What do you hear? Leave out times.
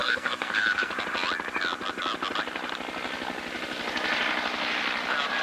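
Bell 212HP helicopter flying low and close, its two-bladed main rotor beating rapidly over the steady whine of its twin turboshaft engines.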